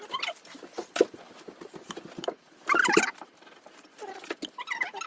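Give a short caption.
Metal palette knife spreading and smoothing whipped cream over a sponge cake layer: irregular soft, wet squishing and scraping strokes.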